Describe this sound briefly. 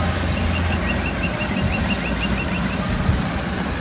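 Wind buffeting the microphone and road rumble from a bicycle riding along asphalt.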